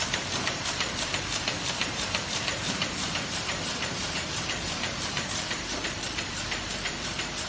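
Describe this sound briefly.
Paper-box folding-gluing machine running at speed, a steady mechanical din with a rapid, even clatter as paper bottom holders are carried through on its belts.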